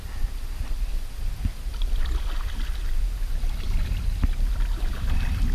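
Kayak paddle strokes splashing in the water, starting about two seconds in, over a low wind rumble on the microphone. A single sharp knock comes midway through the splashing.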